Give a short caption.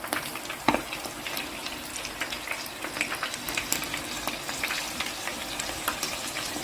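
Batter-coated shrimp deep-frying in hot oil in a pan: a steady sizzle full of small pops and crackles, with a few sharper pops now and then.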